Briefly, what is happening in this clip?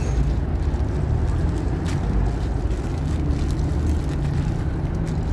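Steady low outdoor rumble.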